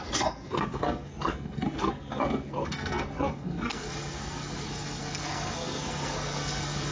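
Pigs grunting and squealing in quick short calls, two to three a second. About halfway they give way abruptly to the steady hiss of a water hose spraying a fine mist, over a steady low hum.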